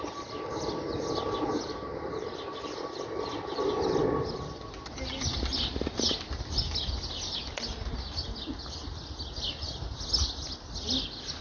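Small birds chirping over and over, in short high calls. A faint steady tone runs under the first half, and there is a single sharp click a little past the middle.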